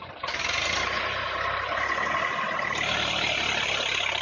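Swaraj 855 FE 55 hp tractor's diesel engine running under heavy load as it hauls a fully loaded sugarcane trolley. About half a second in, the engine gets louder and harsher and then holds steady.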